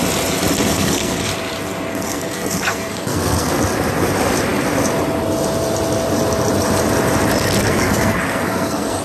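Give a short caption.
Vax Mach Air Mk2 upright vacuum cleaner running, a steady motor whine over the rush of suction.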